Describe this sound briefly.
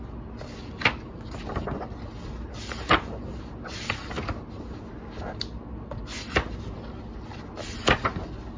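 Pages of large glossy picture books being turned by hand.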